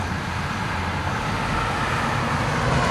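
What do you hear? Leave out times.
Steady low rumble of road traffic, rising and falling as vehicles pass.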